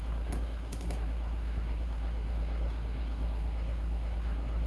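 Steady low hum, with a few faint computer-mouse clicks: one about half a second in and three in quick succession about a second in.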